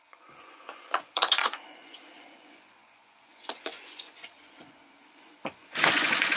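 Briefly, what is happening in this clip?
Metallic clicks and knocks as the flywheels of an Enjomor model hit-and-miss engine are turned by hand.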